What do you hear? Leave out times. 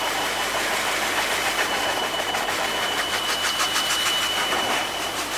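Handheld high-velocity pet force dryer running steadily: a loud rush of air with a thin, high-pitched whine from its motor. The rush dips and swells slightly as the nozzle is moved over the dog's wet coat.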